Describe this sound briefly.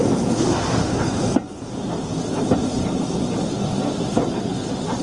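Steam-hauled heritage train running, heard from an open carriage window: wheels clattering over the rail joints under a steady rush and hiss of steam and moving air.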